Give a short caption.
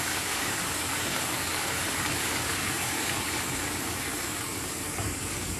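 Chicken breast and carrot chunks sizzling in oil in a frying pan while a wooden spoon stirs them, knocking against the pan now and then.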